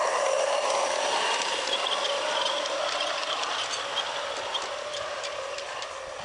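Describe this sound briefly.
G-scale garden-railway steam locomotive running on its track: a steady whine with fine clicking of wheels over the rails.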